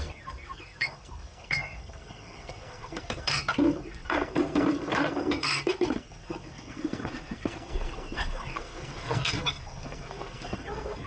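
Chickens clucking, with sharp knocks and clatter now and then.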